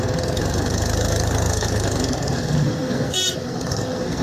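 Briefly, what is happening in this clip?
Diesel engines of a JCB 3DX backhoe loader and a Mahindra Yuvo tractor running steadily while the loader works.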